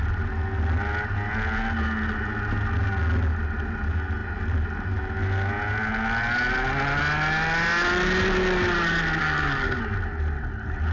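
Rotax Max 125cc two-stroke kart engine heard onboard at racing speed. Its pitch wavers through a bend, then climbs steadily as the kart accelerates down a straight, peaks about eight and a half seconds in, and drops as the driver lifts for the next corner.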